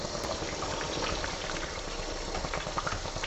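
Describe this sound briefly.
Thick tomato-based egg and potato curry bubbling at a simmer over a gas flame, a steady run of small pops and burbles.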